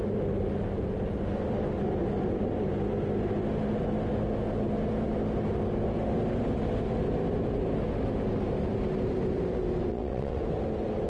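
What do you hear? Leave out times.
Vehicle driving on a gravel road: a steady engine note under the rumble and crunch of tyres on gravel.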